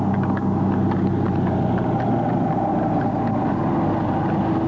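Heavy truck engine running steadily, its hum shifting in pitch about two seconds in, with a few faint clicks over it.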